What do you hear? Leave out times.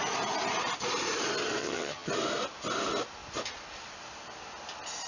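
Hand-held propane torch being clicked on and burning with a loud hiss in several bursts.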